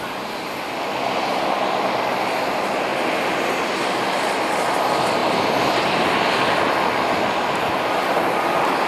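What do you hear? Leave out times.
Bombardier DHC8-Q400's twin PW150A turboprop engines and propellers running on the runway, a steady droning hum with a hiss.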